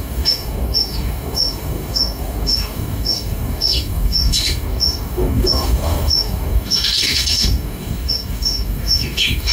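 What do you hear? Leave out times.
Eurasian tree sparrows chirping at a seed feeder, in quick clusters of short chirps.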